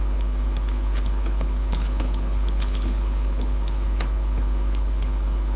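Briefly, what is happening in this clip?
Steady low electrical hum, with scattered light clicks of a computer mouse and keyboard.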